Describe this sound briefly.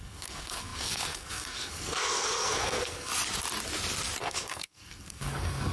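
Handling noise from a handheld camera being moved: scattered clicks and scrapes.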